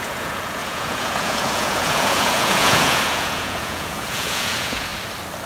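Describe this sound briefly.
Small sea waves breaking and washing up a sand-and-gravel beach, surging and ebbing several times, heard through a phone's waterproof case.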